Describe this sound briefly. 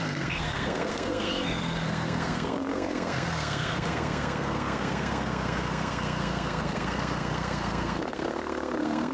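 KTM 350 SX-F's single-cylinder four-stroke engine heard from onboard the dirt bike while it is ridden, revving up and dropping back over and over as the throttle opens and closes.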